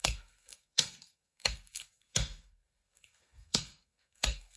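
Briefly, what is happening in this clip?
Tap steps in trainers taped with clear tape at toe and heel, knocking on a board laid over carpet.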